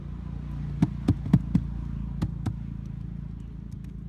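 A hand slapping and patting wet mud, six quick pats: four in a row, then two more.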